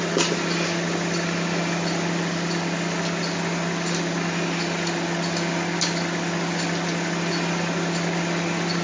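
A steady low mechanical hum, with a couple of faint ticks.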